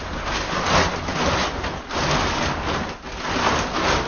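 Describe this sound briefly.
A large plastic sheet rustling and crackling as it is shaken out and spread over stacked cement bags.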